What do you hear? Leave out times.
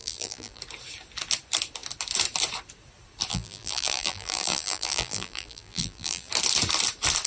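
Clear plastic hang-tab bags crinkling and rustling as booster packs are slid in and sealed, with tearing sounds of adhesive being peeled.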